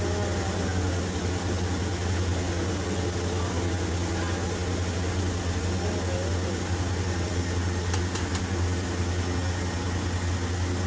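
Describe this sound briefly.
Oil heating in an aluminium pot over a steady low hum from the stove.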